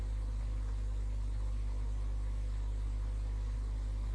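Steady low electrical hum with a faint hiss: the background noise of the recording setup, unchanging throughout.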